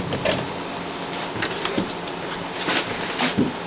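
Scattered knocks and clatters from a sailboat's companionway as someone climbs out through it, over a steady hiss.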